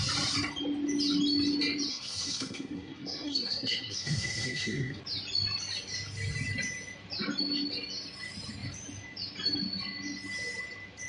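Pouch filling and sealing packing machine running: a steady low hum under short high-pitched falling whistles and brief high beeps that come again every second or two, with light clicks.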